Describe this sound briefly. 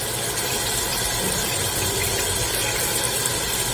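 Kitchen faucet sprayer running steadily, its water stream pouring into the sink.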